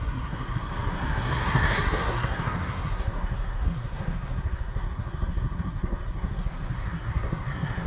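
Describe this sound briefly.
Motorbike engines running as the bikes ride along a road: a steady engine drone under road noise.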